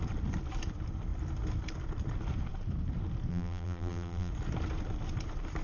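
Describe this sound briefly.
Mountain bike rolling fast down a dirt and rock trail: tyre noise over the ground and a steady rattle of the bike, under heavy wind rumble on the camera microphone.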